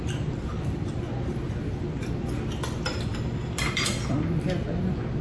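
Scattered light clicks and clinks of a spoon against a small sauce bowl and of crab shells being handled at the table, a few at a time with short gaps between them.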